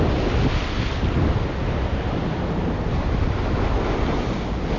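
Sea swell breaking and washing over the rocks below in a steady rush, with wind buffeting the microphone.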